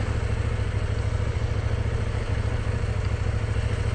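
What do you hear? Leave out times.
CF Moto 800MT's parallel-twin engine running steadily at low revs over a dirt trail, heard from on the bike.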